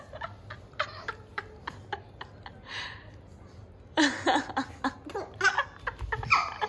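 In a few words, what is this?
baby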